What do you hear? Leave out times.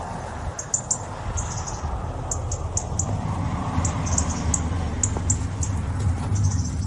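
Outdoor ambience.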